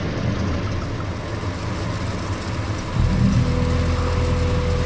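Ford Focus engine and road noise heard from inside the cabin while driving. About three seconds in, the engine note changes and grows louder, and a steadier hum sets in.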